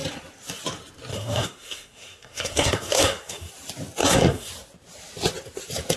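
Packing tape on a cardboard shipping box being cut and ripped open: irregular scraping and tearing, loudest in two bursts about two and a half and four seconds in.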